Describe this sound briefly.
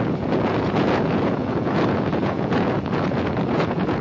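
Wind buffeting the microphone and the running noise of a moving train, heard from an open carriage window, with scattered light clicks.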